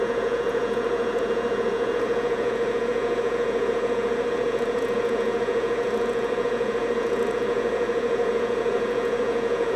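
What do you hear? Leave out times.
Steady machine whir with a constant mid-pitched hum, no clicks or rhythm.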